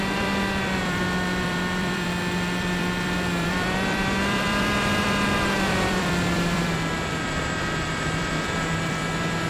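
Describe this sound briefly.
Small RC aircraft's motor and propeller whining steadily, heard through its onboard camera. The pitch steps up and down a little several times as the throttle changes.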